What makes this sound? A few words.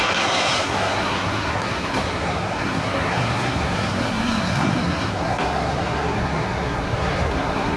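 car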